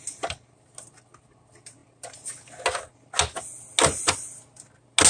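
Plastic clicks and knocks of a wall-mounted foam soap dispenser's cover being fitted and pressed shut, with some scraping of plastic between them. The loudest click, near the end, is the cover snapping closed.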